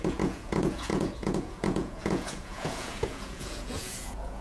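Fingertips tapping and picking at the plastic protective film on a new fridge's water-dispenser panel, right against the microphone: about ten quick taps in the first couple of seconds, then softer handling.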